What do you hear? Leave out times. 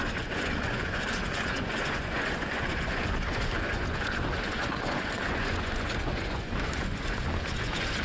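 Mountain bike ridden fast on a trail, heard from a GoPro on the bike or rider. There is a steady rush of wind and tyre noise, with frequent knocks and rattles from the bike over rough ground.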